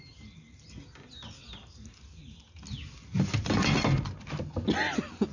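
A small wood-framed mirror toppling flat onto wooden porch boards: a loud clatter about three seconds in, then a few sharp rattles about a second later as it settles.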